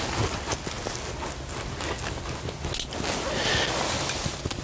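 Rustling of clothing and gear being handled, with scattered small clicks and a sharp double click about two and a half seconds in.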